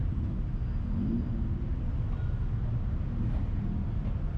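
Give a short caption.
Steady low rumble of busy city street traffic, vehicles running and passing continuously.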